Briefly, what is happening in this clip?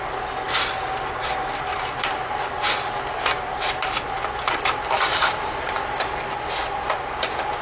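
Scissors snipping through planner paper in short, irregular cuts, trimming close to the binding discs.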